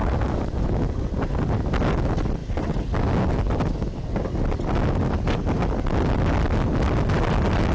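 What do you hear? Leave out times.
Heavy wind buffeting the microphone in uneven gusts, over the running noise of a moving train.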